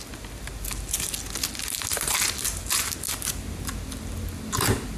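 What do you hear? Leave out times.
Orange slime full of small foam beads being stretched and squeezed by hand, giving quiet, irregular crackling clicks and sticky tearing sounds.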